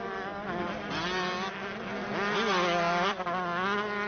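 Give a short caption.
Motocross bike engines revving on a dirt race track, the pitch rising and falling as the throttle is opened and closed.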